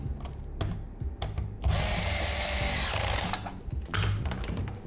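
Electric screwdriver whirring for about a second and a half, driving a screw into the plastic instrument cluster housing; its tone changes shortly before it stops. A few sharp clicks of handling come before and after.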